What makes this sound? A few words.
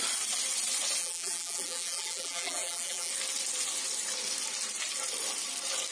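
frying pan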